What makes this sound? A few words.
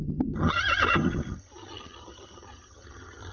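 horse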